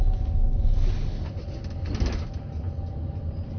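Wheelchair-accessible taxi heard from inside the passenger cabin: steady low engine and road rumble as the taxi drives, a little louder in the first second, with a brief rattle about two seconds in.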